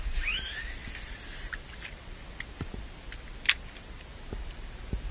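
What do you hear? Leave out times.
Water sloshing and trickling at the waterline.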